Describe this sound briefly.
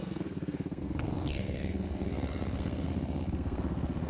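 Sport-quad engines revving and running on sand dunes, the pitch rising and falling with the throttle.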